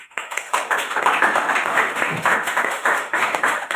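A small group clapping: a round of applause that starts just after the opening and thins out to scattered single claps at the end.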